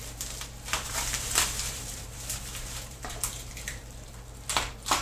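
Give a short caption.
Bubble wrap and plastic crinkling and crackling in short, irregular bursts while a razor knife slices through packing tape.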